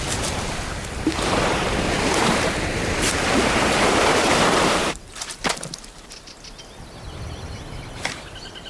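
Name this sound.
ocean waves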